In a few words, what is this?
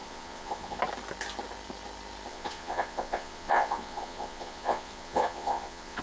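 plastic bottle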